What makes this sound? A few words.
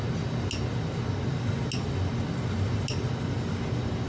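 drone buzzer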